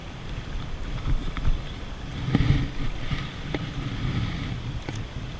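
Shallow river water sloshing and splashing close by as a trout is held in the current, over the steady rush of the river, with a few short splashes and low surges of water against the microphone.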